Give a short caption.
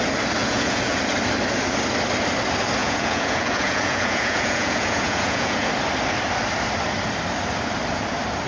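Airbus A380-841's four Rolls-Royce Trent 970 jet engines running at taxi power as the airliner turns onto the runway.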